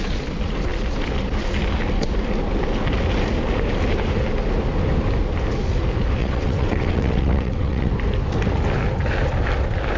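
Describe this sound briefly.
Wind buffeting the microphone of a riding mountain biker's camera, with the bike's tyres rolling over a dirt and gravel track.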